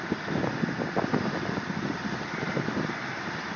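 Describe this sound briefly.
Workover rig engine running steadily under load while hoisting a casing jack, with scattered metallic knocks and clanks throughout.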